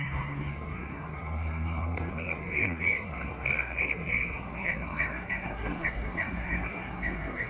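Dawn chorus: several birds calling and singing at once over a steady low background hum. From about halfway, one bird repeats a short, clipped note about three times a second, while others give sliding whistles.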